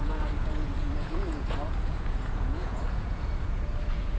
cologne, stadtgarten, weg, schranke
parkambiencen
project:
klang raum garten - fieldrecordings
7 May, ~21:00